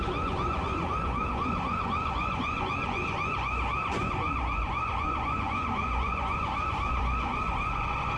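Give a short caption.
Fire truck siren, first cycling in a slow wail.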